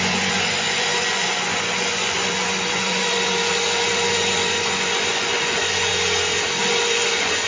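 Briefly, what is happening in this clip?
Corded electric drill spinning up and boring a hole through the top panel of a counter drawer, with a steady motor whine.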